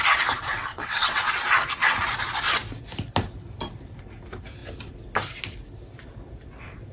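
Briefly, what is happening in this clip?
Tip of a liquid-glue bottle rubbing and scraping across a sheet of patterned cardstock as glue is spread over it, with paper rustling and light taps as the sheets are handled.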